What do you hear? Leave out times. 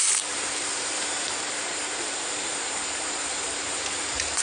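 Sharp taps and clicks of hand-tool work, in quick runs of four to six.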